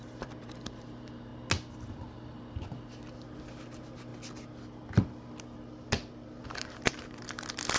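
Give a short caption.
A foil wrapper on a Panini Contenders Draft Picks football card pack is torn open.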